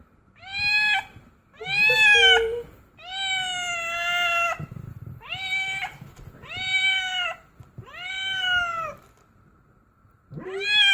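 Calico cat in labour meowing over and over: about seven drawn-out meows, each rising then falling in pitch, some lasting over a second, with short pauses between them.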